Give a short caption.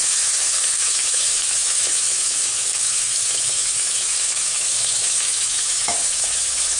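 Pabda fish frying in hot mustard oil in a karahi: a steady high sizzle with fine crackling.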